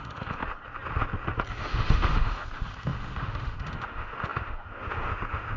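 Wind rumbling on the microphone, with rustle and clicks of handling as a Shimano Stella SW saltwater spinning reel is cranked.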